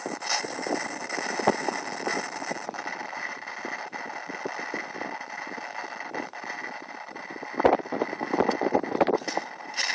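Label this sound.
RC plane motor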